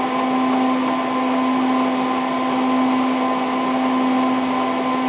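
DEC PDP-8/e minicomputer running, its cooling fans giving a steady hum of several fixed tones over an even hiss.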